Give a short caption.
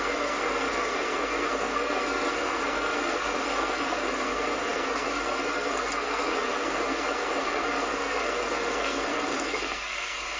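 AMA 714B 500-watt mini lathe running, taking a 0.5 mm deep dry cut along a tool-steel bar.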